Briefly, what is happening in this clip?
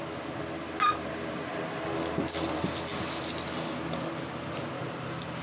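Dry hamster seed mix rattling and rustling as it is scooped from a plastic jar with a metal spoon and poured into a small stainless steel bowl, with a few scattered clicks and clinks.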